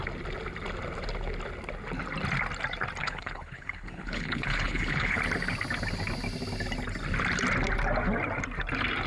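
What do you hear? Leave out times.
Scuba diver breathing through a regulator underwater.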